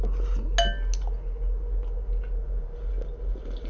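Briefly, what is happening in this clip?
A person chewing and slurping noodles.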